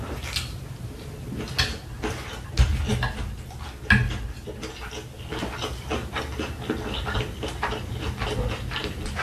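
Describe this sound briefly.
Close-miked chewing and wet mouth sounds of a person eating fried rice, with a metal spoon scraping and clicking against the tray, as scattered sharp clicks.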